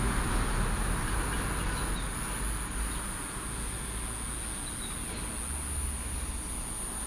文德路一段, Xinpu Township - birds call and Traffic sound
birds call, Traffic sound, Insects, Cicadas